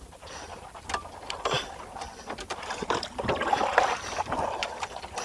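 Wet gill net being hauled by hand into a small plastic boat: water splashing and dripping off the mesh, with scattered light clicks and knocks.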